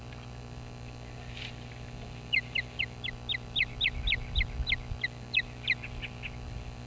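Osprey calling: a rapid series of short, sharp whistled chirps, about four a second, lasting about four seconds.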